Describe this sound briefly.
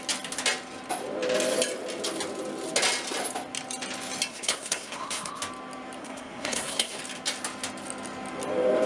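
Coins dropping and clinking inside an arcade coin pusher machine: frequent sharp clicks over a steady hum.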